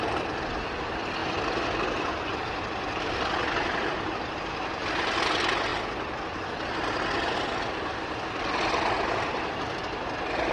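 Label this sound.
diesel locomotive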